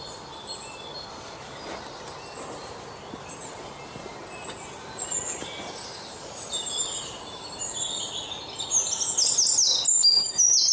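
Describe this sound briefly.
A bird singing: phrases of rapid high repeated notes.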